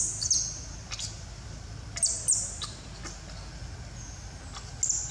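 Birds chirping: sharp, high, downward-sweeping chirps, mostly in quick pairs, in a few clusters with quieter gaps between, over a faint low rumble.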